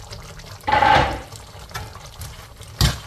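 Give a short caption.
A slotted metal spatula stirring a thick lamb curry in a wok, knocking and scraping against the pan in scattered clacks.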